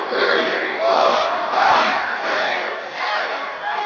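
Arena crowd at a live wrestling show shouting and cheering, with loud yells rising and falling about once or twice a second.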